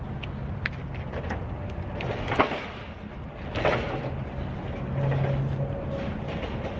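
Steady hum of vehicle traffic, with a few knocks and thuds as cardboard boxes of floor tile are lifted off a metal flatbed cart and set into a car's back seat. The loudest knocks come near the middle.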